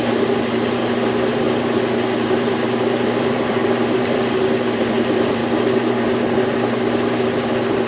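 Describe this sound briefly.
Steady mechanical hum and whir of a 1956 Col-R-Tel color converter, its motor-driven color wheel spinning in front of the picture tube.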